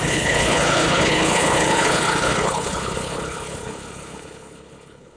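Motorbike engine running as it passes close by, loudest about one and a half seconds in, then fading steadily as it rides away. The sound breaks off suddenly near the end.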